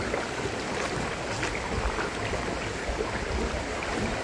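Steady low noise of river water in a rocky pool, with a low rumble and a few faint ticks.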